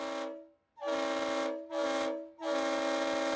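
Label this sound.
locomotive horn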